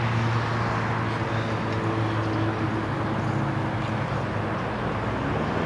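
Low hum of a motor vehicle engine on the road, fading over the last few seconds, over a steady outdoor rush.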